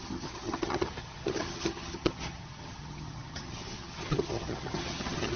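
Handling noises: a cardboard box being moved and a hand rummaging in a fabric storage box, with light scattered knocks, clicks and rustling.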